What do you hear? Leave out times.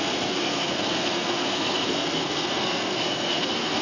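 Jet airliner's engines and airflow heard inside the cabin during the landing rollout.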